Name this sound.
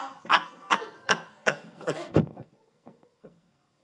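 laughter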